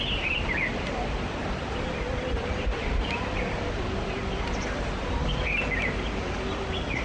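Birds chirping: about four short calls a few seconds apart over a steady low rumble of outdoor background noise.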